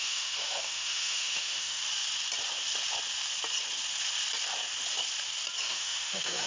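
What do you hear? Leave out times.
Sliced tomatoes, onions and green chillies sizzling steadily in oil in a metal kadai while a metal spoon stirs them, with a few sharp clicks of the spoon against the pan.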